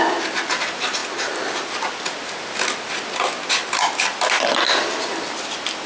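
Scissors snipping through thin cardboard in a run of short cuts, loudest and closest together about three and a half to four and a half seconds in.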